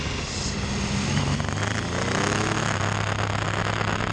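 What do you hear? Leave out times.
Motorcycle engine running under way with heavy wind rush.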